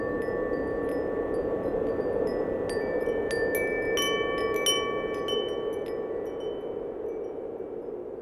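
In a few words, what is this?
wind chime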